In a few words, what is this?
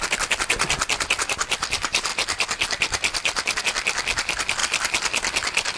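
cocktail shaker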